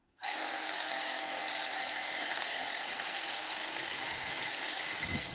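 Abeden cordless reciprocating saw (Makita-battery type) running at a steady speed as it saws through a dry fruit-tree branch. It starts about half a second in and cuts off suddenly near the end.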